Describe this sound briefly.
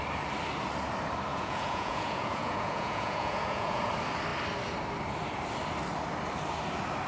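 Steady motorway traffic noise from a convoy of trucks passing below.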